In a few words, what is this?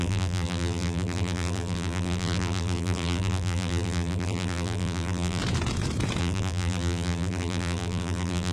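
rumble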